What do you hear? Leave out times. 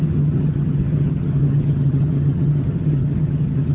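Steady low drone of a Boeing 787's cabin in flight: engine and airflow noise heard from inside, unchanging throughout.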